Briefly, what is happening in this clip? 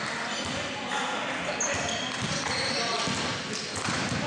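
Live basketball play on a hard gym court: the ball bouncing in repeated thuds, short high sneaker squeaks and players' voices calling out, all echoing in a large hall.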